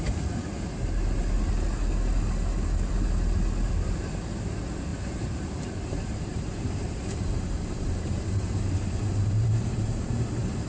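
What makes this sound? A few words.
car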